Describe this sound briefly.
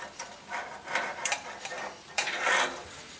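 Irregular clicks, taps and rubbing of hands working small plastic and glass parts as a screw-threaded boiler coupling with split nut and rubber sleeve is fitted between a water still's level control and its glass boiler.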